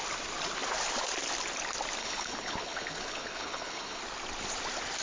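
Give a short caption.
Pond water sloshing, with a few short sharp splashes scattered through it, as a hooked trout is played on a tenkara line.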